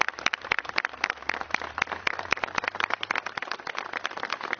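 A crowd applauding: many hands clapping in a dense, irregular patter.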